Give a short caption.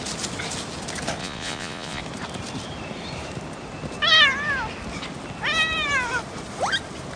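A puppy and a small dog play-fighting on grass.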